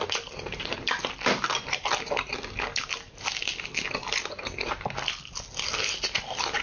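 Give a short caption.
Close-miked crunching and chewing of a fried honey chicken drumstick: many small crunches with wet chewing between them.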